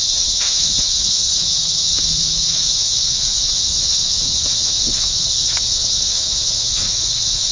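Steady, high-pitched insect chorus buzzing without a break, with a few faint footsteps crunching on dry leaf litter.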